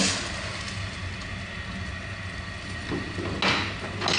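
A wooden spoon stirring tomato sauce and scampi in a hot stainless steel pan: the sauce sizzles, flaring up briefly at the start and again near the end, with a sharp knock of the spoon against the pan about three and a half seconds in.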